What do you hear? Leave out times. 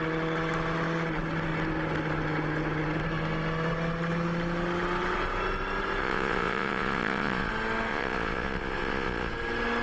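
2003 Yamaha R1's 998 cc inline-four engine running hard as the motorcycle laps a race track.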